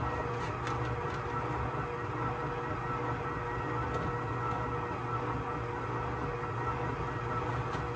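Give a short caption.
Electric mixer motor running steadily, kneading bread dough, a constant hum with a steady whine and a few faint clicks.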